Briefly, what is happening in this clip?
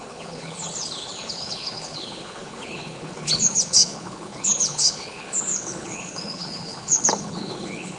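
Wild songbirds singing and calling in open countryside: short, high chirps and trills scattered throughout.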